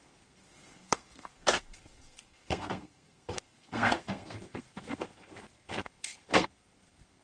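Irregular clicks, taps and short rustles of hands working a string silencer jig, handling yarn and rubber bands on a table.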